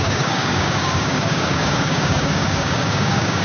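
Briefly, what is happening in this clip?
Heavy rain falling on a street and on standing floodwater, a steady even hiss.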